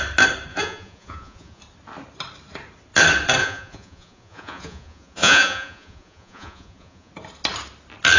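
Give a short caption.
Wheel wrench clinking against the lug nuts of a truck's steel wheel as it is fitted onto each nut and turned to loosen it: about five short bursts of sharp metallic clinks with quiet handling between.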